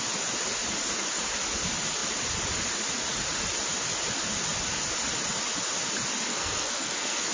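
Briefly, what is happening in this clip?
Water of a small waterfall and the rocky stream below it rushing and splashing over stones, a steady hiss.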